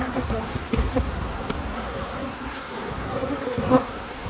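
Honeybees buzzing steadily over an open hive, with a few sharp clicks in the first two seconds as a metal hive tool prises a brood frame loose and it is lifted out.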